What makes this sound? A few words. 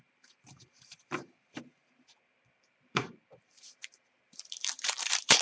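card pack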